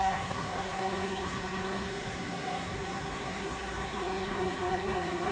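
Immersion (stick) blender running steadily in a pot of liquid coconut-oil soap, its motor giving a constant hum with fixed pitches. It is blending in xanthan gum to thicken the soap.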